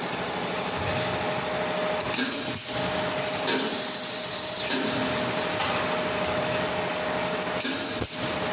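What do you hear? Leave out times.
Air-powered tyre-doubling machine working through its cycles over steady machine noise.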